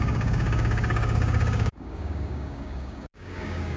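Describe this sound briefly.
Car engines running at low revs in a string of clips with abrupt cuts.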